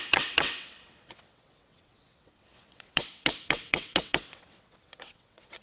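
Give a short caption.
A chisel being struck in quick runs of sharp knocks, chopping a slot into a fresh-cut wooden piece of a frame saw.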